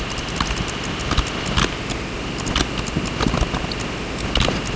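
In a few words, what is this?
computer keyboard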